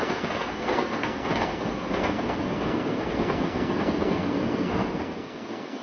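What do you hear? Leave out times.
JR Freight M250 Super Rail Cargo electric container train passing at speed, its wheels clattering over the rail joints in a steady rush of clickety-clack.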